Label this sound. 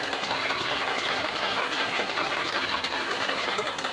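engine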